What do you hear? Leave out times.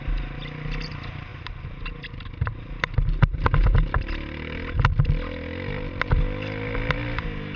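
Dirt bike engine revving up and down as it is ridden over a motocross track, with wind rumbling on a helmet-mounted microphone and frequent sharp knocks from the bumps.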